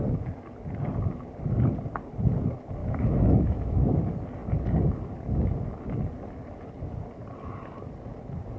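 Wind rumbling on the microphone while a mountain bike rides over a rough dirt forest trail, with a few faint rattles from the bike. The rumble surges unevenly and is strongest around the middle.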